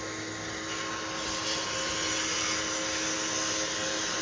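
Small electric bubble machine's fan motor running with a steady hum and whine; a brighter hiss comes in about one and a half seconds in.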